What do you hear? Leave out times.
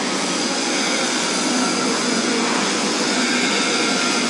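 Mobile inclined belt conveyor running under power: a steady mechanical whine and hum from its drive.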